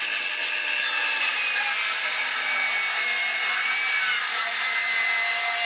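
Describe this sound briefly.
Cordless circular saw cutting into a 2x4 post.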